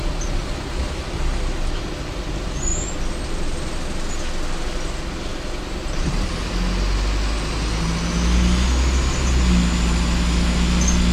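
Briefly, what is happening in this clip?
Interior running noise of an Optare Solo M950 bus on the move: its diesel engine running under road rumble, with short high squeaks from inside the bus now and then.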